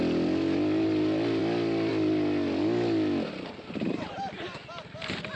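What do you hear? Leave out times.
Trials motorcycle engine heard close from the rider's helmet, revving up and easing off over and over as the bike climbs a muddy hill track.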